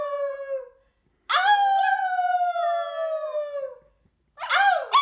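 Pomsky howling: one long howl slowly falling in pitch trails off about half a second in, and a second falling howl follows for about two and a half seconds. Laughter begins near the end.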